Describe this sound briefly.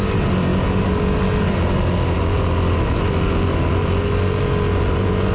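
Four-stroke dirt bike engine running under way on a gravel track.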